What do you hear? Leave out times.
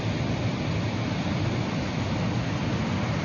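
Steady rush of the Ouzoud waterfalls, a constant roar of falling water with no breaks or changes.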